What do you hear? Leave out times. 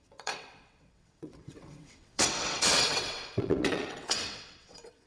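Hammer striking a steel punch to drive the ground-down rivets out of a stock BMW K75 brake rotor. Many sharp metal strikes with a short ring after each come in irregular runs, with brief pauses between them.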